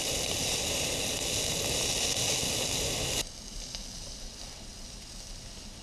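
Cut-up hot dogs sizzling in a pot on a camping stove, a steady frying hiss with a few sharp pops. The sizzle cuts off suddenly about three seconds in, leaving a much quieter background.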